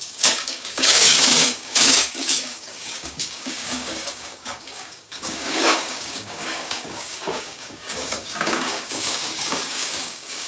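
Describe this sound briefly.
A cardboard shipping box being opened: packing tape slit with a knife, the flaps pulled open, and a foil insulation liner and padding rustling and crinkling as they are handled.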